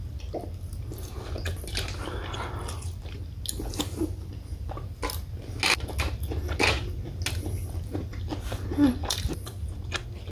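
A person chewing and biting food, with scattered crunches and short clicks, the sharpest about five and a half seconds in.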